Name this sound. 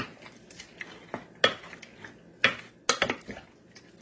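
wooden spoon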